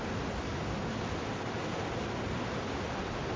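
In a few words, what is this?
ocean waves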